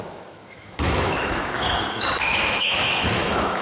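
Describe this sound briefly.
Table tennis rally: the celluloid ball clicking off paddles and the table again and again.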